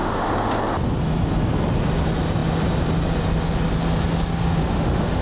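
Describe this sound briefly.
Porsche 911 GT3 RS flat-six engine running at steady revs, the note changing abruptly several times.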